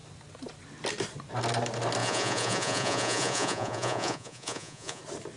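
Electric domestic sewing machine stitching a binding strip onto the edge of a quilt: a few sharp clicks, then the machine runs steadily for about three seconds from one and a half seconds in and stops, with another click after it.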